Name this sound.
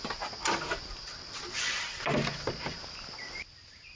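knocking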